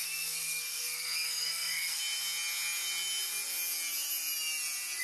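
Angle grinder running with an abrasive disc against a titanium bicycle frame's welded rear dropout, grinding the weld smooth: a steady high whine over the scraping of disc on metal. It cuts off abruptly at the end.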